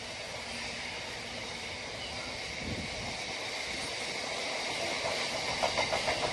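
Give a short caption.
A Freightliner Class 66 diesel locomotive with its two-stroke V12 approaches and passes.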